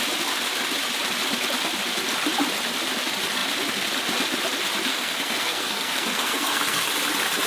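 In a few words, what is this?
waterfall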